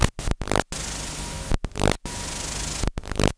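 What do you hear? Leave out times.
Blank analogue videotape playing back.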